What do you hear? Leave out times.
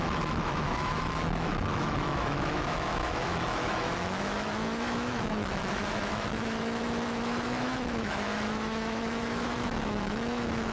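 Skoda Fabia rallycross car's engine heard from inside the cabin while racing, running hard. Its pitch climbs and drops several times as the driver accelerates, shifts and lifts, over steady road noise.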